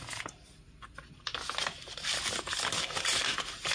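Paper rustling and crinkling as it is handled, in light irregular crackles that start about one and a half seconds in.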